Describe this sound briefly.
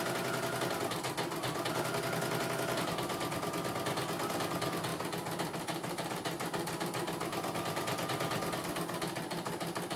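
CNY portable computerized embroidery machine stitching a design: a fast, steady needle rattle that starts at once, with the embroidery unit's motor whine stepping up and down in pitch as the hoop moves.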